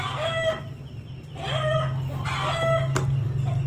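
Free-range village roosters crowing, about four crows in a row from more than one bird, over a low steady hum, with a single sharp click about three seconds in.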